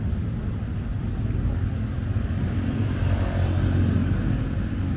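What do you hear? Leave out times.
Street traffic: motor vehicles passing with a steady low rumble.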